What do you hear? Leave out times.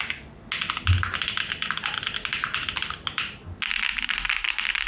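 Fast typing on a Pixelspace Shadow80 custom mechanical keyboard: a dense, continuous run of keystroke clacks with a few brief pauses.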